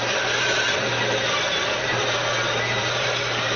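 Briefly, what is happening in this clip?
Bandsaw running and cutting a curve through a thick red cedar board: a steady motor hum under the hiss of the blade in the wood.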